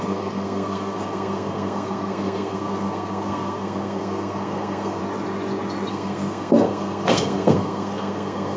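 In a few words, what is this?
room tone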